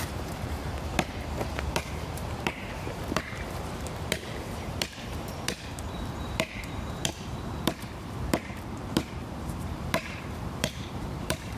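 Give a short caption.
Gossman 9-inch Tusker chopping knife striking into the trunk of a small tree.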